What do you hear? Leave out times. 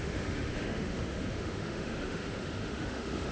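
Steady outdoor ambience with a constant low rumble and no single event standing out, with some voices in it.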